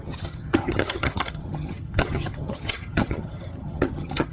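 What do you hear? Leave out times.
Skateboard rolling on concrete.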